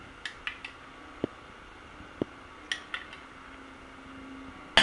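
Metal spoon clinking against a glass bowl and a ceramic plate while yogurt is scooped and spread: scattered light clinks, then a few louder ones near the end.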